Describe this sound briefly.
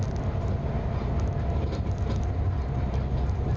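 Limousine bus running on the road, heard from inside: a steady low engine and road rumble with scattered small rattles.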